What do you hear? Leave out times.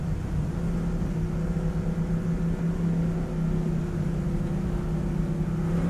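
5.7-litre LS1 V8 of a 1968 C10 stepside pickup pulling hard through an autocross course, its pitch rising and falling repeatedly as the driver accelerates, lifts and gets back on the throttle.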